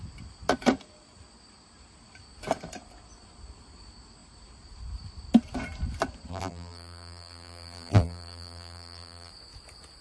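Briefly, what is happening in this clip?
Scattered clicks, knocks and low thumps of a portable car fridge being handled: its hard plastic lid and body knocked as items are set inside and it is closed up.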